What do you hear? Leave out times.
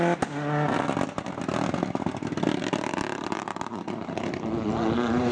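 Ford Escort rally cars with turbocharged Cosworth four-cylinder engines, accelerating hard uphill. The revs climb and drop through repeated gear changes, over several passes joined by sudden cuts.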